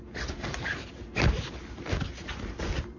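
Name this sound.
cat tunnel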